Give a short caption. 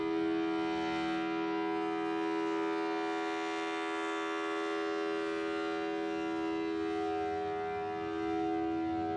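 Federal Signal Thunderbolt 1000T 4/5-port siren sounding a steady full-alert tone, two notes together as a chord.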